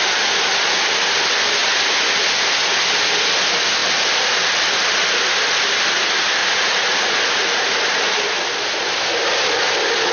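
O-gauge model freight cars rolling past on three-rail track: a steady rushing rumble of metal wheels on the rails.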